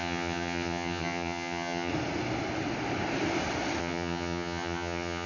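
Steady rushing noise of small waves breaking and washing up a sandy beach.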